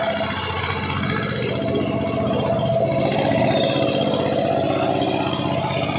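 An engine running steadily with a fast even pulse, growing a little louder towards the middle and easing off again.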